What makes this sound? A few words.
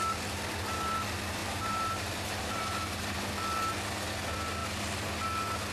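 heavy machinery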